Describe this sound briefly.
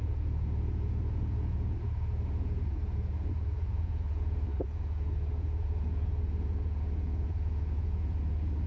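Marine diesel engine running steadily: a low, even drone with a faint hum above it that does not change.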